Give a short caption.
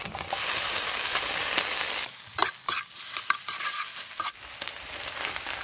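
Food sizzling and frying in a black steel pan over a campfire, stirred with a spatula.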